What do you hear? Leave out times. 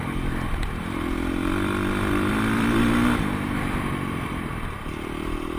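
Off-road dirt bike engine ridden hard along a rough trail, its revs rising and falling again and again with throttle and gear changes, with clatter and short knocks from the bike over bumps.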